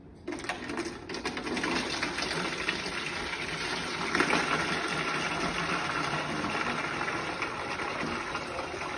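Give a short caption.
Epsom salt and distilled water solution pouring from a stainless steel stock pot through a funnel into a plastic gallon jug.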